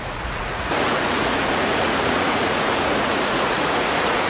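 Ocean surf breaking on the beach, a steady rushing noise that abruptly gets louder about a second in.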